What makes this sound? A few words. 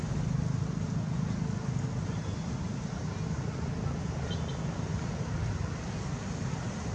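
ambience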